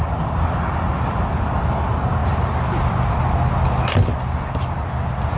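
Steady low outdoor rumble with a single sharp smack about three and a half seconds in.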